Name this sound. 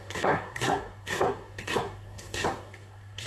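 knife chopping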